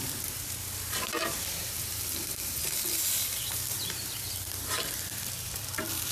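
Entrecote steaks sizzling faintly over a charcoal grill, with metal tongs clicking against the grill grate a few times as the steaks are lifted off; the sharpest click comes about a second in.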